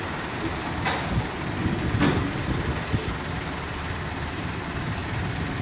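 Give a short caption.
A heavy vehicle hauling a house on a trailer: a steady low rumble of engine and rolling wheels.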